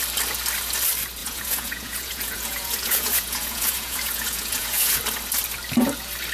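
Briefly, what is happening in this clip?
Wet ears of shucked corn being handled and scrubbed with a desilking brush in a kitchen sink: water splashing and dripping under a steady wet hiss, with scattered sharp knocks as cobs bump against each other and the sink.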